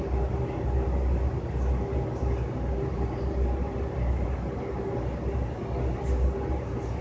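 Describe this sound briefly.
Steady low rumble with a constant hum underneath: background room noise with no distinct sound from the exercise.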